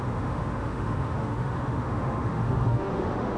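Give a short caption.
Steady road and tyre rumble inside a Honda Civic's cabin at highway speed, about 60 mph.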